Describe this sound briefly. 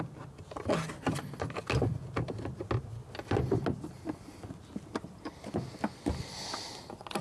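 Plastic engine cover of a small Johnson outboard being handled and fitted back down over the powerhead: a string of irregular knocks and clicks.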